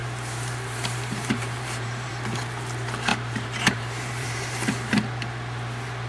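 Steady low hum with a handful of short light clicks and taps scattered through the middle.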